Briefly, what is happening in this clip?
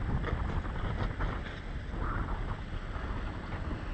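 Jeep driving slowly over a rutted mud-and-rock trail.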